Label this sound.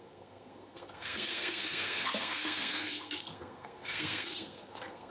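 water tap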